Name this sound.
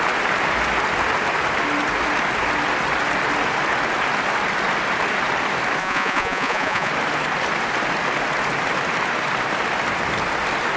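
applause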